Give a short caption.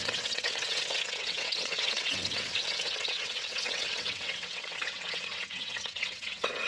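Curry leaves and dried red chillies sizzling and crackling in hot coconut oil, starting abruptly as they hit the oil, with a metal spoon stirring and scraping them around the clay pot.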